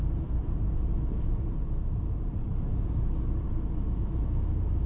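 Semi truck cruising at highway speed, heard from inside the cab: a steady low engine and road rumble.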